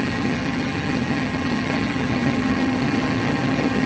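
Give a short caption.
DJI F450 quadcopter in flight: its four 2212 920 kV brushless motors and propellers hum steadily, several tones held at an almost constant pitch, over a rushing noise.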